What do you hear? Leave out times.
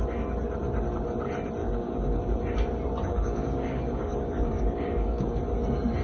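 Graphite pencil scratching on sketchbook paper in short, repeated shading strokes.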